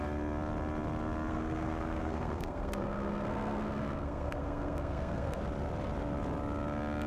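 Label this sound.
motorcycle engine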